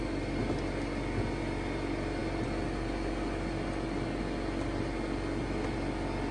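Steady mechanical drone of a motor running without change, with a few faint clicks over it.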